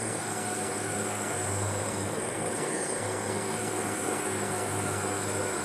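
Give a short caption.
Shark NV801UK upright vacuum cleaner running on carpet: a steady motor hum and high whine that rise briefly in pitch a few times as the floor head is worked back and forth.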